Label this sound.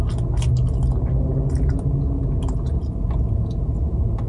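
chewing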